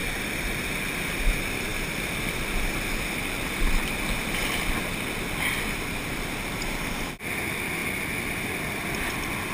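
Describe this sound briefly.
Steady rush of a shallow mountain stream running over rocks, with a few brief low bumps on the microphone.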